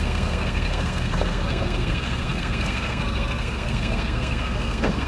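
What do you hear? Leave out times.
A steady, low engine drone, with faint distant voices.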